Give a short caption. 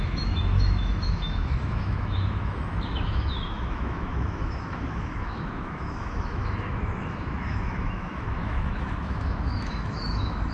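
Wild birds singing.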